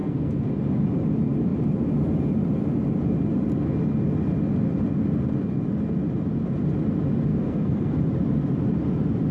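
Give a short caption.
Cabin noise inside an Airbus A321-200 in flight: a steady, loud low rumble of the jet engines and rushing airflow, with a faint steady hum riding on top.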